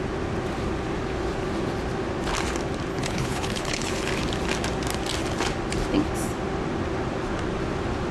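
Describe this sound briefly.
Steady low hum of room background noise, like an air conditioner or fan.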